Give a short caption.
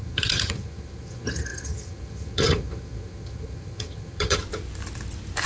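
Small metal rhinestone charms clicking and clinking as they are handled and set down: scattered light clicks at uneven intervals.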